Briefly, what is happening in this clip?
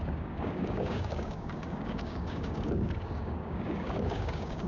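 A single scull being rowed.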